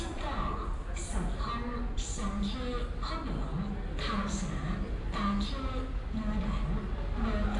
嘉義火車站, Chiayi City - At the station platform
At the station platform
18 April 2017, 15:46